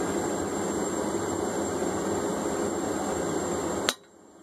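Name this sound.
hammer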